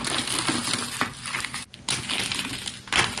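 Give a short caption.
Crinkling and crackling of something being handled and crumpled, broken by a few sharper snaps.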